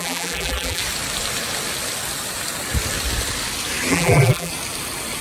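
Small waterfall trickling and splashing over sandstone ledges, a steady, even rush of water. A few faint low thumps run under it, and a brief louder sound comes about three-quarters of the way through.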